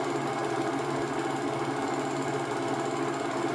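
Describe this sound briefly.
Cine film projector running with a steady mechanical whirr that does not change.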